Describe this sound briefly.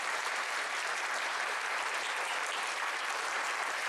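Congregation applauding: clapping breaks out all at once and keeps up at a steady level.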